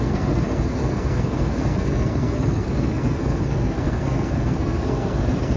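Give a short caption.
Diesel locomotive idling with a steady low rumble.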